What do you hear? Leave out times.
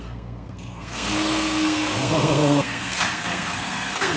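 Electric trimmer heads of a robotic trimmer arm, driven by a 48-volt brushless DC motor.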